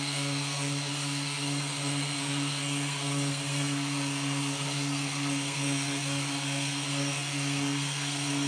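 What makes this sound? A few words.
orbital sander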